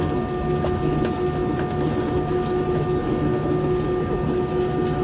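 Airbus A320 jet engines running at taxi power, heard inside the cabin over the wing: a steady hum with a few held tones.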